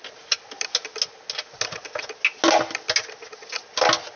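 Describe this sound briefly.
A small Phillips screw being fitted and turned into the plastic storm wash assembly on a dishwasher's sump cover.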